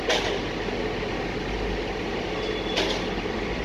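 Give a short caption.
Steady low running of a truck engine working a self-loading platform during a shipping-container unload, with two sharp metal clanks.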